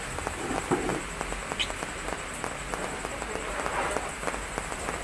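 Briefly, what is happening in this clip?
Clothes being hand-washed: wet cloth scrubbed on a plastic washboard and sloshed and wrung in basins of water, with steady rain falling and pattering throughout.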